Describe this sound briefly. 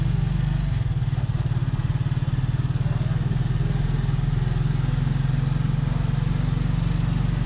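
Motorcycle engine of a motor tricycle (motorcycle with sidecar) running steadily on the move, heard from inside the sidecar close to the bike.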